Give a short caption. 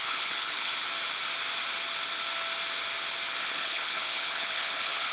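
DongCheng DMR05-12 wood router, 1240 W and rated at 24,000 rpm, running at full speed with a steady high whine as its bit cuts into the wood.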